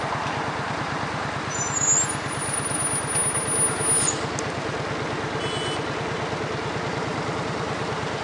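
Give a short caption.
An engine running steadily with an even low throb.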